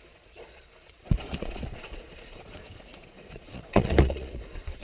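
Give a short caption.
Backpacks and trekking poles being loaded into a car's cargo area: a run of thumps, knocks and rustling.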